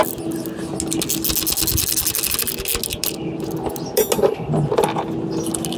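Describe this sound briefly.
Small clicks and rattles of hands working the plastic ignition-coil connectors on the coil packs.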